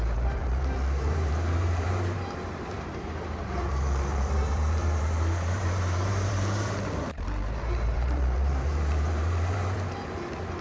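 Tanker truck engine running steadily with a deep, heavy hum under road noise. The sound drops out for an instant about seven seconds in, then carries on.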